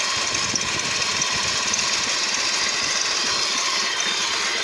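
GM 3800 Series II V6 idling roughly, misfiring: cylinders 2 and 5 get no spark because their ignition coil has failed.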